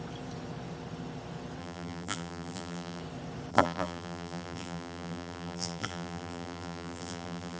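Close-miked eating-table sounds: a few small clicks and soft squishes over a steady low hum, with a single sharp knock about three and a half seconds in as something is set down on a wooden cutting board.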